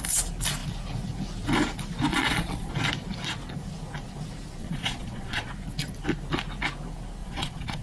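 Crisp, flaky puff-pastry cream horns crackling faintly as they are handled and lifted off a metal tray: a scatter of small crunches and light taps, a few of them sharper.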